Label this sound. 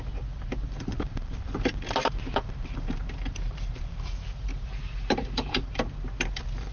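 wrench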